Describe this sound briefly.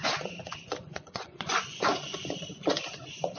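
Steel spoon scraping and pressing a thick ground paste through a plastic-framed mesh strainer over a steel bowl: irregular scrapes and light clicks.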